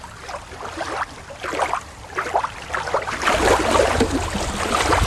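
Irregular splashing and lapping of water, first around a sea otter moving in the water, then shallow river water washing over rocks, louder from about three and a half seconds in.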